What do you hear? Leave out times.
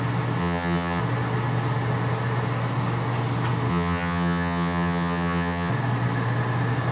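Gas torch flame burning with a steady hiss while it heats a brass rod joint for soldering.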